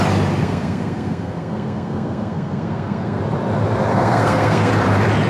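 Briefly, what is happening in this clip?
Road traffic: engines of passing vehicles swelling and fading several times, over a constant background of traffic noise.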